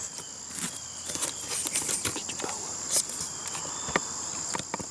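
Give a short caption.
A steady, shrill chorus of insects singing, such as crickets. Scattered faint clicks and a few short high chirps sound over it.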